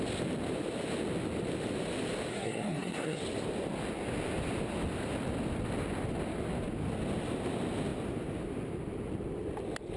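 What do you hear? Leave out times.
Longboard wheels rolling fast over rough asphalt on a downhill run.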